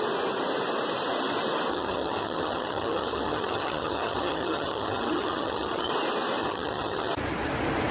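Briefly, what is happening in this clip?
Muddy floodwater rushing through a street: a steady, loud wash of water noise.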